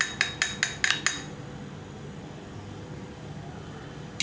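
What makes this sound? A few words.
spoon and bowl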